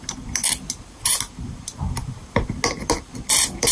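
Aerosol lubricant spray can hissing in about five short spurts, the last two a little longer, as lubricant is sprayed into the moving parts of a knitting-machine carriage.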